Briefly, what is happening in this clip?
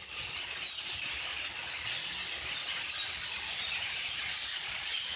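Huge flock of blackbirds chattering all at once: a dense, unbroken din of countless small high chirps and squeaks.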